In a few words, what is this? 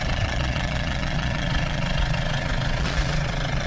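jeep engine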